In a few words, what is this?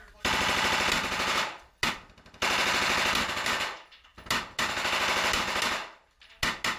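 gunfire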